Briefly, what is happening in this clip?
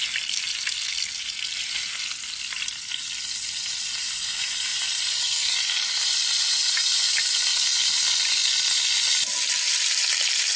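Oil sizzling in a hot frying pan.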